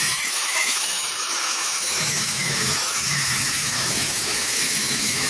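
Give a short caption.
A few handling knocks.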